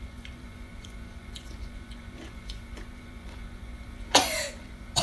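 Chewing of crunchy raw green fruit, with faint crisp clicks from the bites. Near the end come two loud, short, hissy sounds about a second apart.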